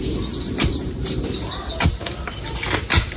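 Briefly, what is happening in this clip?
Rural ambience.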